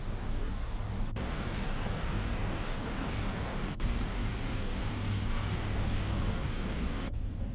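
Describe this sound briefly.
Rushing river water, including water spilling over a concrete weir, heard as a dense steady rushing noise.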